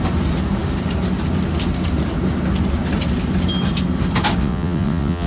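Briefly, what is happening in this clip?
Helsinki tram running along its track, heard from inside.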